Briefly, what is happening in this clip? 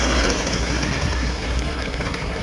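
N scale model electric trains running along plastic-based track: a steady low motor whir with a fine rattle of wheels over the rails.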